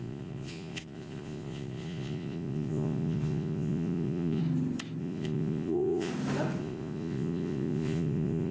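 A motor vehicle's engine runs steadily and slowly grows louder. A few sharp clicks come over it, and one short, bent tone about two-thirds of the way through is the loudest moment.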